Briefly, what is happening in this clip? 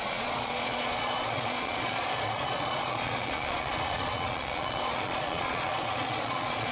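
Hot air gun blowing steadily over an Honor 8X's back glass, heating it to soften the adhesive before the panel is opened.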